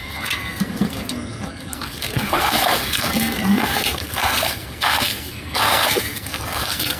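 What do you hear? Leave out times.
Shallow muddy water splashing and sloshing irregularly as live catfish are handled and put into a pot of water and bare feet and hands work through mud and wet plant debris.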